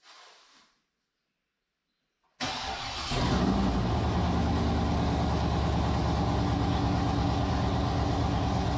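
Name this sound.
car engine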